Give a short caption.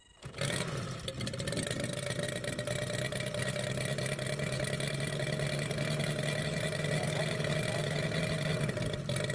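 Scale radial engine on a large RC biplane starting: a few sharp pops.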